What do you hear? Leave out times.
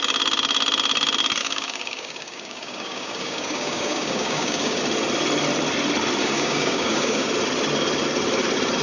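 Fiat 500L engine running with its faulty A/C compressor making noise.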